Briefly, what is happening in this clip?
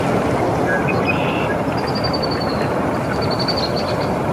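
Wind rushing steadily through conifer branches, with a few faint high chirps from small birds.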